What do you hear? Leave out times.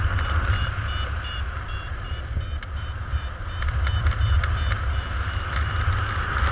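Steady rush of in-flight airflow over the camera microphone, with a paragliding variometer beeping in short, evenly repeated high tones, the vario's climb signal for rising air.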